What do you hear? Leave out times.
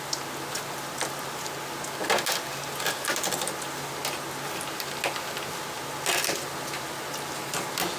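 Knife quartering a dressed squirrel on a plastic cutting board: irregular sharp clicks and knocks of the blade against the board and through the joints.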